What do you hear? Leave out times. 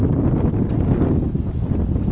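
Wind buffeting the microphone.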